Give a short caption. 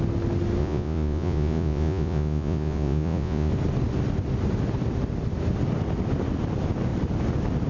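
Heavy wind buffeting on a GoPro microphone on a McLaren 12C at track speed.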